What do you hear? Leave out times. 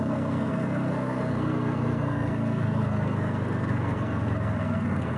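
1947 Harley-Davidson 45's flathead V-twin running under way.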